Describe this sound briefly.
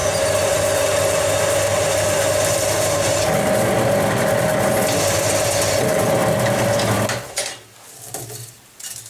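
Drill press running with a piloted counterbore cutting a 2 mm deep bearing recess into a 6 mm aluminum plate: a steady motor hum with cutting noise.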